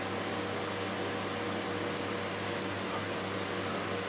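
Steady mechanical hum with a faint constant whine above it.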